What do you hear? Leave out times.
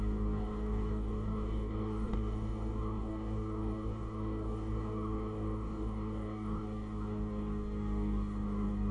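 Motorcycle engine running steadily at road speed, with wind rumble on the microphone.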